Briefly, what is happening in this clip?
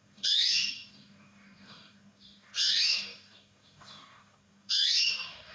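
Canary calling.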